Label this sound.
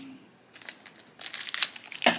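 plastic wrapper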